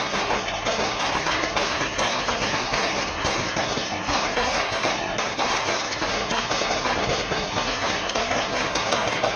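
Dense, unbroken barrage of firecrackers exploding in rapid succession, very loud, from a ground-level firework display throwing up flashes and smoke.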